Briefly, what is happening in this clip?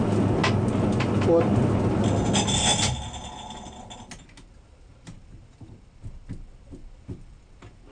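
Metal lathe running steadily.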